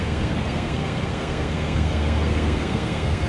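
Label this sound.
airplane engine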